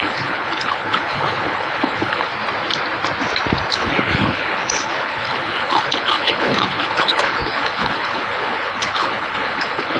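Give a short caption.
Close-miked chewing and mouth sounds of people eating rice and fried fish by hand, with many small scattered clicks and smacks over a faint steady hiss.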